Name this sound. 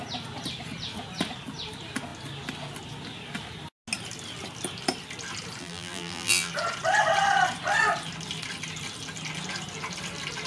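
rooster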